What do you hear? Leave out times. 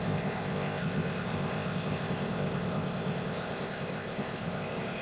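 Handheld gas torch burning, a steady hissing roar of the flame as it is held against split oak and pecan logs to light a wood fire.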